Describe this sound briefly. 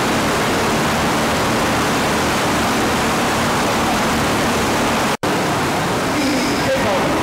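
Loud, steady rush of churning and splashing water in a studio water tank worked up to look like a storm at sea.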